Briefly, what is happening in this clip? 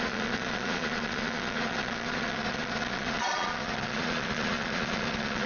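Caterpillar 242D skid steer's diesel engine running steadily while its hydraulics raise the loader arms.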